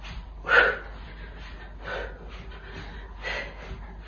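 A man breathing hard from exertion, with short forceful exhalations about every second and a half, the loudest about a second in.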